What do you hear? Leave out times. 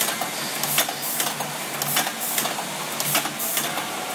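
Metal-fittings factory machinery running steadily.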